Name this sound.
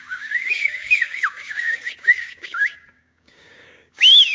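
human whistle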